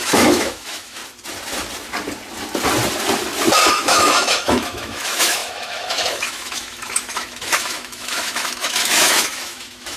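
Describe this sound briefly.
Cardboard and plastic packing wrap rustling and crinkling as it is pulled and torn off by hand, with many small sharp crackles and handling knocks.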